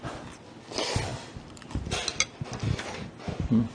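Close-up eating sounds: ramen noodles slurped from a bowl of spicy tteokbokki sauce, then chewed, with a few short wet clicks and smacks.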